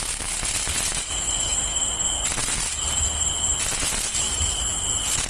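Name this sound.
insects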